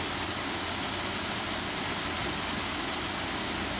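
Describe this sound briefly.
Diesel engines of MAN trucks with grain trailers running as they drive slowly by, over a steady hiss.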